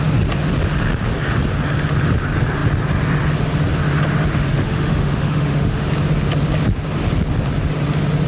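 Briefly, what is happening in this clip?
Wind blowing across the camera's microphone.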